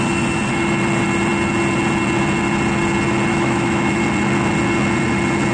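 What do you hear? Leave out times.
Helicopter in flight, heard from inside the cabin: a loud, steady drone of turbine engines and rotor with a constant high whine.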